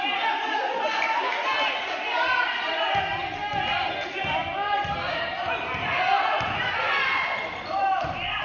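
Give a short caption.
A basketball being dribbled and bouncing on an indoor court, with players and spectators talking throughout.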